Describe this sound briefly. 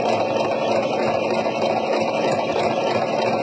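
Electric sewing machine running steadily without a pause, stitching lines of topstitching around a quilted fabric hat brim.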